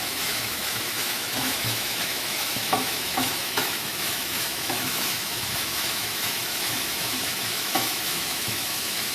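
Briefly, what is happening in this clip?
Ground beef frying with a steady sizzle in a stone-coated frying pan, stirred and scraped with a wooden spatula, with scattered sharp knocks of the spatula on the pan.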